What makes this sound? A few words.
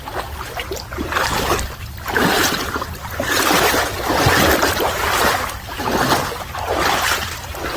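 creek water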